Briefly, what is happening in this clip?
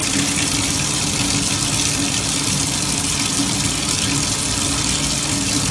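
Steady rushing hiss with a low hum from the vacuum suction drawing through a filtration funnel while the precipitated nickel–ammonia complex is collected.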